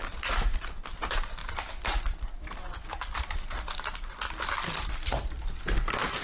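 Foil trading-card pack wrappers and clear plastic wrap crinkling in irregular short bursts as hands tear open and handle Panini Intrigue basketball packs.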